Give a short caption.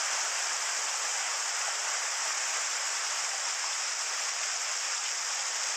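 Mountain stream water rushing steadily over rocks, with a small waterfall pouring into a pool.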